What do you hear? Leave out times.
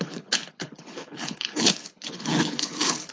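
A cardboard shipping box being opened and unpacked by hand: a busy run of scraping, rustling and crinkling of cardboard and packing, with a few brief pauses.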